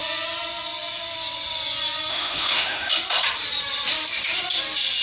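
Small toy quadcopter drone's motors whining steadily over a high hiss, cutting out about two and a half seconds in. A run of sharp clicks and knocks follows.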